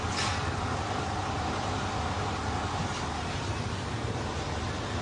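Steady rushing rumble of a large building fire burning, with one brief sharp crackle about half a second in.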